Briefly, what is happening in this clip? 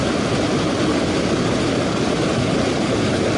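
Rain-swollen, muddy stream rushing steadily down a small rocky cascade in flood.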